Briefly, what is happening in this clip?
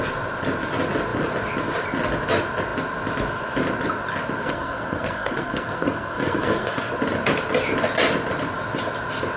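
Three sharp knocks over a steady faint hum.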